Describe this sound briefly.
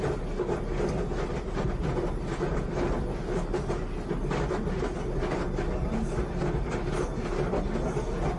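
Washer-dryer running: a steady low rumble with rapid, irregular clicking throughout.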